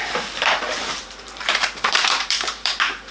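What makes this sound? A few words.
packaging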